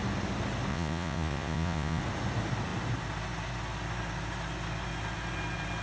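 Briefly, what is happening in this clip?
Truck engine running steadily to power a boom truck's hydraulic knuckle-boom crane as it sets down a lumber bundle.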